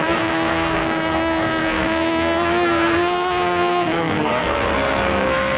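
Formula 1000 race car's 1000cc superbike engine running at high revs, heard from an onboard camera: a steady, high engine note that climbs slightly, then changes pitch about three and a half seconds in.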